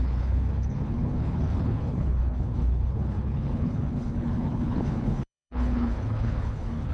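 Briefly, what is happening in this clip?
Open-top double-decker tour bus riding through city traffic: a steady rumble of the bus engine and road noise with a constant low hum.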